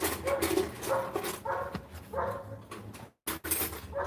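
A dog whining in short, repeated pitched calls, with sharp clicks and clatter from a utensil in a metal cooking pot.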